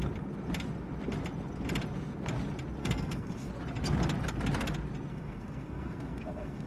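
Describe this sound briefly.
A slowly moving vehicle heard from inside its cabin: steady engine and road noise.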